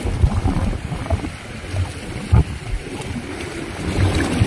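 Gusty wind rumbling on the microphone over open sea water, with a sharp knock about two and a half seconds in.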